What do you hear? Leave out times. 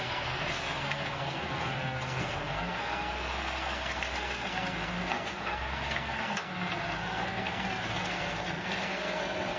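Automated side-loader garbage truck's diesel engine, revving up and dropping back again and again as it drives the hydraulic lifting arm, with a few short air-brake hisses.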